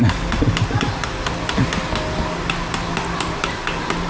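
Knife blade tapping quickly into a hand-held green papaya, about five light chops a second, cutting it finely for shredding into papaya salad.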